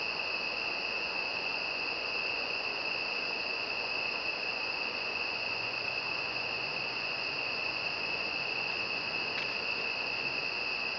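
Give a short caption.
Night insect chorus, crickets trilling steadily in two high-pitched bands.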